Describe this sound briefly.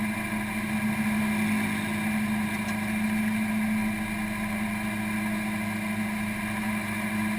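Off-road race truck engine running hard on a dirt course.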